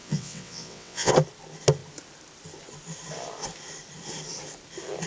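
Handling sounds close to the microphone: a few sharp knocks and clicks, the loudest two about a second and a half and one and a half seconds in, then softer scraping and rustling.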